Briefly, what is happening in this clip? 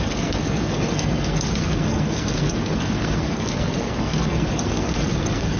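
Steady rain falling, with many small drop ticks over an even hiss.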